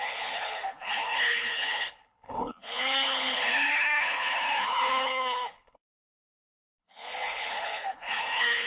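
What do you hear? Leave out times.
Goat bleating.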